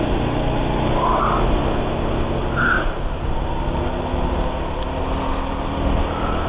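Motor scooter riding along at steady speed: a continuous engine drone with wind and road rumble on the microphone.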